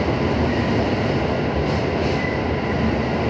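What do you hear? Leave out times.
JR 221 series electric train running through a tunnel, heard from inside the car: a loud, steady rumble and rush of wheels on rail, echoing off the tunnel walls, with a faint steady high tone under it.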